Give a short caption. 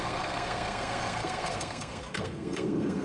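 A car's engine running steadily.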